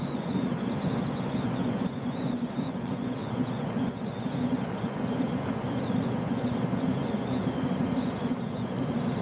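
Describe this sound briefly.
Steady drone of a semi truck cruising at highway speed, heard from inside the cab: diesel engine hum mixed with tyre and road noise.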